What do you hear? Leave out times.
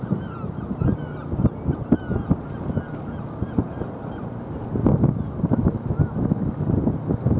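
Wind buffeting the microphone.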